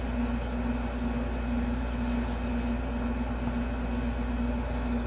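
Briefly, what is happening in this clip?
A steady low hum with an even hiss, unchanging throughout, like a fan, appliance or electrical hum in the room.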